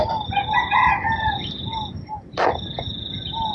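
A rooster crowing faintly, one crow of about two seconds, over a thin steady high tone, with a single sharp click about two and a half seconds in.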